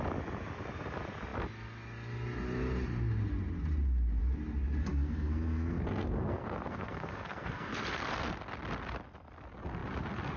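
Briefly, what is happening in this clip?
Vehicle engine running and revving, its pitch falling and rising several times.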